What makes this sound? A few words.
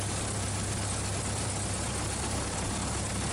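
aircraft engine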